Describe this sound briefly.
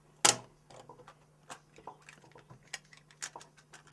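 Irregular sharp clicks and knocks, a few of them much louder, over a steady low electrical hum.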